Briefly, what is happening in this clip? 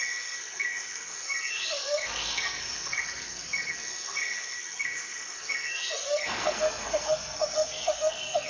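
Several birds singing at once over a steady high hiss: runs of short, evenly spaced chirps, a lower fast trill that comes and goes several times, and high notes that slide downward.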